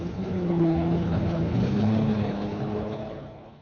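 WaterCar Panther's 3.7-litre V6 engine running, its pitch rising about two seconds in as it revs, then fading out near the end.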